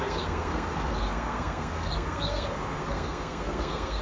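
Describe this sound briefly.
Garden ambience: a steady low rumble under many faint, short, high chirps from songbirds.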